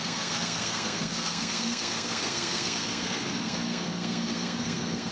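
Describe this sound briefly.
A boat's motor running at a steady speed, its low hum shifting slightly in pitch now and then, under a constant rush of water and wind.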